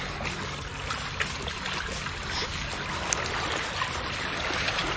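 Steady rushing of wind and lapping sea water at the shore, with faint light ticks scattered through it.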